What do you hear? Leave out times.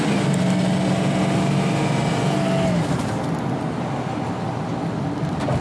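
Ford F-350's 6.0 L Power Stroke turbo-diesel V8 heard from inside the cab while driving.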